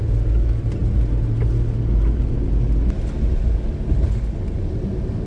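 Car driving on a snow-covered road, heard from inside the cabin: a steady low rumble of engine and road noise.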